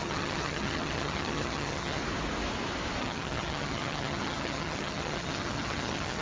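Whitewater rapids rushing through a narrow rock gorge, a loud steady rush of water that cuts off suddenly near the end.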